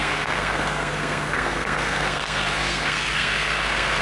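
Hockey skate blades scraping and carving across ice in swells, with a few sharp clicks of stick on puck around the middle, over a steady low hum.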